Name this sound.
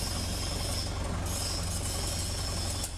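concrete pump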